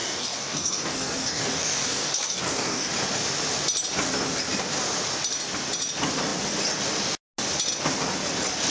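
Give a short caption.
Automatic wire comb binding line with an inline single-knife spine trimmer running.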